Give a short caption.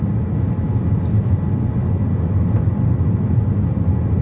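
Steady low cabin rumble of an airliner descending on approach, the engine and airflow noise heard from inside the passenger cabin.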